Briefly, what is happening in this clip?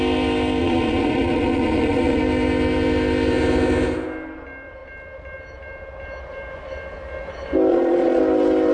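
Diesel freight locomotive air horn sounding two long blasts, each a chord of several steady tones.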